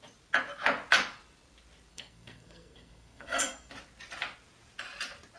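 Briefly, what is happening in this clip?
Irregular clinks, taps and short scrapes of small metal parts and tools handled against a mini lathe's bed and feet.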